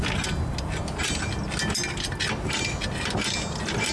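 Rear parking brake star-wheel adjuster of a 2011 Honda CR-V being levered round with a flathead screwdriver through the access hole in the rotor, giving a run of irregular sharp clicks, about two or three a second, as the teeth are stepped over. The adjuster is being backed off to loosen the parking brake shoes so that the stuck rotor can come off.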